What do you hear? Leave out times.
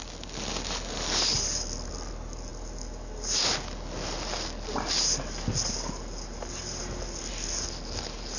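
Inside a slowly moving pickup truck cab: a steady low hum from the vehicle, with a few brief swishing rustles.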